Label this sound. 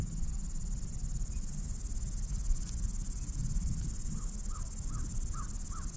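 bird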